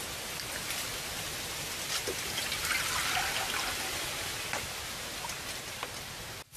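Water poured from a plastic bowl into a hot iron wok over a wood fire, splashing and sizzling for a second or two about two and a half seconds in, over a steady hiss. A few sharp pops from the burning wood come through.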